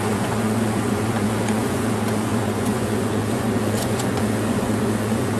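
Steady low electrical hum and fan-like hiss of a small workshop room, with a faint click or two about halfway through as a water pump seal is pushed home by hand.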